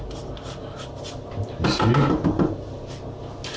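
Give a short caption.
Spatula scraping and knocking inside a Thermomix TM5's stainless-steel mixing bowl, scraping grated chocolate down from the sides.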